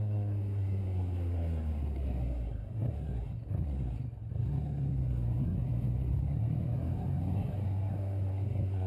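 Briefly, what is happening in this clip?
1968 Triumph Bonneville's 650 cc parallel-twin engine under way, its pitch rising and falling again and again as the bike accelerates and slows.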